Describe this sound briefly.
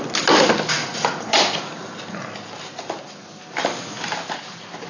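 A small cardboard retail box being opened and its plastic contents handled: irregular clicks, taps and rustles, with a few sharper knocks.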